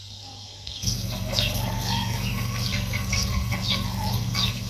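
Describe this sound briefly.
Chickens clucking and calling.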